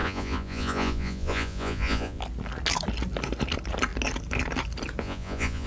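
Close-miked chewing of a soft, sticky green mugwort rice cake (ssuk-tteok): a dense run of small wet mouth clicks and smacks.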